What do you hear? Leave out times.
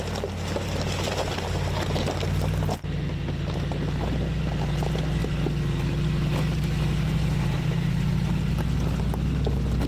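Mercedes G-Class V8 engine running at low, steady revs as the SUV crawls along a gravel track, with tyres crunching over loose stones.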